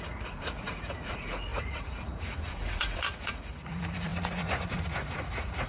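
Light metal clicks and rubbing as the crankshaft pulley is fitted back onto the crank nose of a Ford Focus ST170 engine, with a quick run of sharp metallic clinks about two and a half seconds in.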